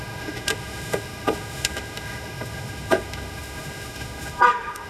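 Small sharp clicks and taps from a plastic quick-splice connector being handled and fitted onto scooter brake-light wiring. Near the end comes a short, loud vehicle horn toot.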